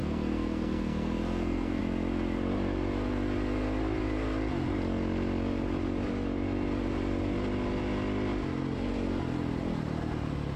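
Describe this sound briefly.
Yamaha WR450F's single-cylinder four-stroke engine running under load up a dirt track. Its pitch rises and falls as the throttle opens and closes.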